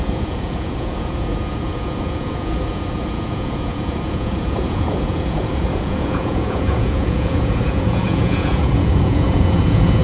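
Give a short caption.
Steady rumble and hum of railway station ambience with two faint held tones from the Railjet standing at the platform.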